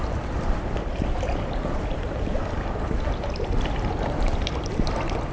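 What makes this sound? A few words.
footsteps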